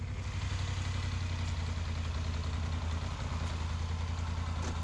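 Polaris Sportsman 850 Highlifter ATV's twin-cylinder engine running steadily at low revs, a constant low drone that neither rises nor falls.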